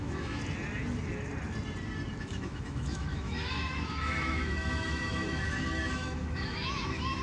Panevėžys, Lithuania, central square
Renovated central square of Panevezys city. People, christmas tree...
Panevėžio apskritis, Lietuva, November 2020